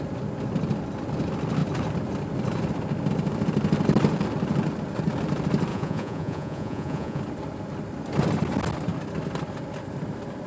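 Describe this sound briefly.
Vehicle driving slowly along a park road, heard from inside the cabin: a steady engine and tyre rumble, swelling louder a few times.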